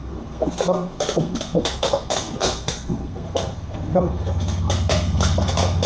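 Schnauzer's claws clicking and tapping on a wooden floor as the dog steps and turns, a quick irregular run of sharp taps.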